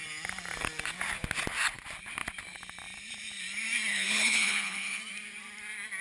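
Motocross dirt bike engines racing around the track, the pitch wavering as riders work the throttle, with one bike passing close and loudest about four to five seconds in. A cluster of sharp knocks and clicks comes in the first two seconds.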